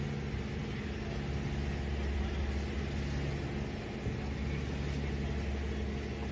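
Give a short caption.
Boat engine running steadily, a deep even drone over a steady hiss.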